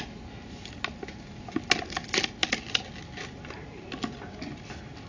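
Pringles crisps crackling and rustling in their tube as a chip is picked out by hand, with a dense run of sharp crinkles about one and a half to two and a half seconds in.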